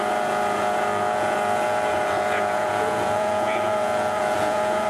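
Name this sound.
motorcycle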